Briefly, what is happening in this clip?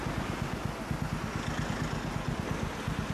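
MZ 250 single-cylinder racer with a White House exhaust idling.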